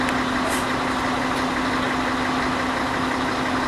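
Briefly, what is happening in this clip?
Steady hum of a narrow-gauge train, holding one even tone.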